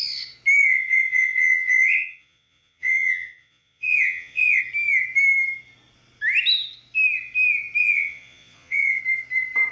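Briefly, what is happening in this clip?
Common iora (cipoh/sirpu) singing a long series of clear whistles. It opens with a long level note that drops away.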